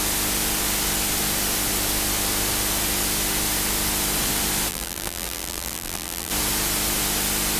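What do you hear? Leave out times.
Steady, loud hiss with a constant multi-tone hum underneath, unchanging throughout: the noise bed of an ROV video recording's audio track.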